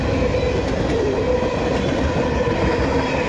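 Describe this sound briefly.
A loaded CSX manifest freight train's tank cars and gondolas rolling past close by: a steady, loud rumble and clatter of wheels on rail joints. A steady tone runs under the rumble throughout.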